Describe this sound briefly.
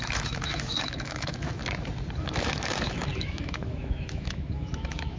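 Clear plastic toy packaging rustling and crinkling as bagged toys are handled, in irregular crackles with a few louder crinkles, over a steady low rumble.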